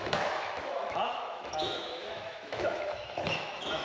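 Handballs being thrown, striking and bouncing on a wooden sports-hall floor: several sharp impacts about a second apart, echoing in the hall, with short high squeaks between them.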